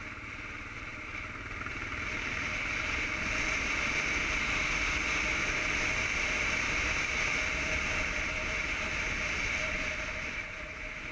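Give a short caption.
Yamaha XTZ 600 Ténéré's single-cylinder four-stroke engine running steadily under way, mixed with wind rushing over a helmet-mounted camera.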